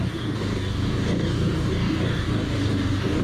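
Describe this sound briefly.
Can-Am ATV engine running steadily.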